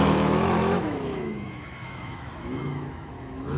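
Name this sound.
truck engine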